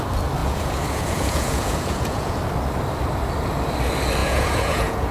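Wind buffeting the microphone as a steady low rumble, with the faint whir of a 1:10 scale motor-on-axle rock crawler's electric motors as it drives over dirt. A brief rise of hiss and whine about three and a half seconds in.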